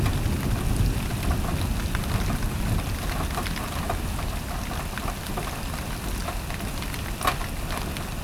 Mont-Saint-Guibert, Belgique - Thunderstorm
A terrible thunderstorm ravage the Brabant-Wallon district. 30 Liters fall down in 10 minutes. In the nearby city of Court-St-Etienne, 300 houses were devastated. On 14:42, the thunderbolt is very near.